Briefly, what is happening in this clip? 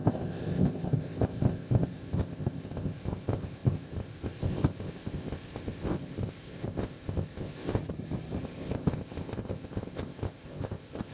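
A small fishing boat's engine running steadily under way, a constant hum, with wind buffeting the microphone.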